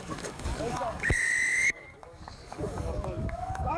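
Referee's whistle: one steady blast of under a second, a little over a second in.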